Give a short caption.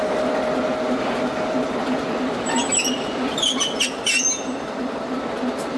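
Diesel shunting locomotive V2.004 running, its engine giving a steady pulsing throb as it rolls slowly along and comes to a halt.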